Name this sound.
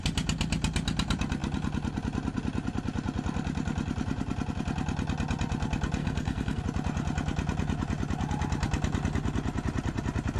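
engine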